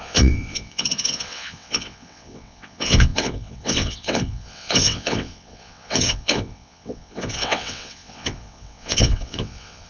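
Hand ratchet worked in short strokes on a rear shock absorber's top fixing, its pawl clicking in about nine brief bursts with a knock at the start.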